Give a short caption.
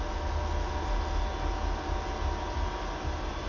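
Steady electrical and mechanical hum of a CNC mill standing by.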